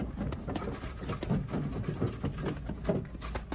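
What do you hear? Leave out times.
Electric mobility scooter humming steadily as it drives, mixed with irregular rustling and knocking from plastic-wrapped bedding packages being grabbed and pushed on a store shelf.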